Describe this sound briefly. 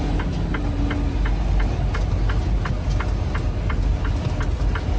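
Semi truck's diesel engine rumbling steadily in the cab while it drives slowly.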